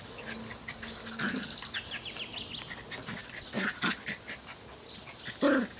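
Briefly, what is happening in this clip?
Puppies playing together, giving scattered short yips and small barks.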